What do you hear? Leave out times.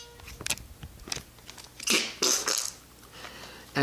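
Shutter release of a Lomomatic 110 camera being pressed: a string of small, irregular clicks and a brief creak, with no single clear shutter sound to show when the picture is actually taken.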